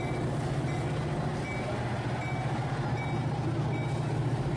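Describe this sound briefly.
Metra F40PHM diesel locomotive and bilevel commuter cars passing close by: a steady low engine drone under continuous wheel and rail noise.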